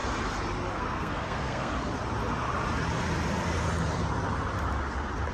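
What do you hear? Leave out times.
Road traffic on a city street.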